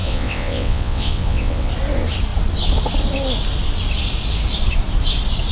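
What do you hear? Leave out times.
Feral pigeons fighting: wings flapping in short scuffles and repeated low cooing, with small birds chirping busily throughout in the background.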